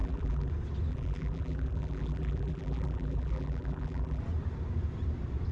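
Steady low rumble of a sportfishing boat's machinery, heard from the open deck, with faint voices in the background.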